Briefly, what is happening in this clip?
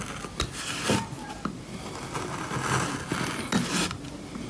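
Small hand gouge pared through linden wood: quiet, irregular short scraping cuts with now and then a sharp snick as chips break free, clearing the background around a low-relief design.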